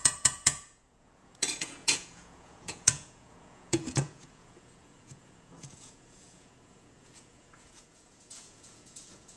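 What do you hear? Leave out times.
Glass lid taken off and set back on a stainless steel sauté pan, and a slotted metal spoon clanking against the pan while stirring vegetables.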